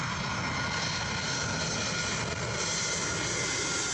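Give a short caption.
Twin-engine jet airliners passing low overhead on final approach, one after another: a loud jet engine roar with a high whine whose pitch sweeps down as each plane goes over.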